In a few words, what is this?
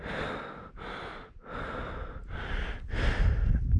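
breathing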